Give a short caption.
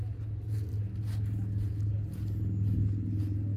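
A vehicle engine running steadily with a low hum.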